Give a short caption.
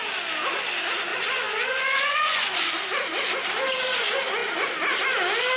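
A 1/8-scale nitro on-road RC car's small glow engine, revving high and dropping off again and again as the car brakes into corners and accelerates out of them.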